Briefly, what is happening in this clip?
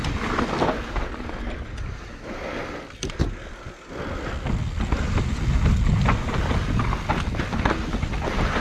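Mountain bike riding down a rough downhill singletrack: wind on the microphone over tyre noise on dirt, with many short knocks and rattles from the bike over bumps.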